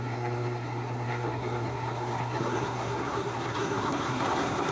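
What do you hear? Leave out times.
Drill press running steadily with a low motor hum.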